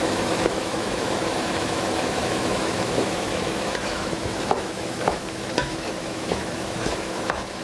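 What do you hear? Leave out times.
Ground Italian sausage with onions and peppers sizzling steadily in a cast-iron Dutch oven.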